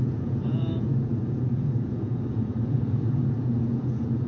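Steady low rumble of a small van being driven, engine and road noise heard from inside the cabin.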